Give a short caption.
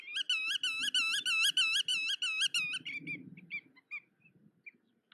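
Black-tailed godwit calling.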